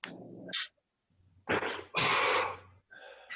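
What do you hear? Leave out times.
Hard, forceful breaths during exercise.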